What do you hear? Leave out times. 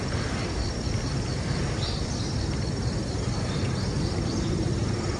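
Insects shrilling steadily.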